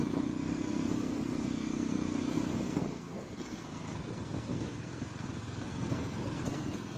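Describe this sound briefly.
Motorcycle engine running while the bike rides over a rough dirt track, with knocks and rattles from the bumps.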